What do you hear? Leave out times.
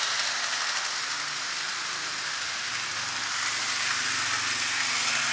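Model train running on its track: a Liliput BR52 locomotive's small electric motor and gearing whirring steadily, with the wheels rattling over the rails and a few clicks.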